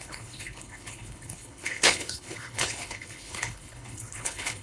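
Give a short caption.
Cats eating chunks of wet cat food from a stainless-steel bowl: faint, scattered clicks of chewing.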